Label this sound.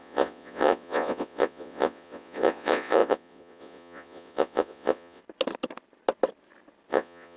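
computer mouse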